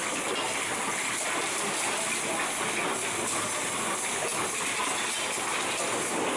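JC RS 8 rotary bottle-capping machine running: transparent bottles clatter and clink along the conveyor and through the star wheel as caps feed in, with a continuous hiss under the steady rattle.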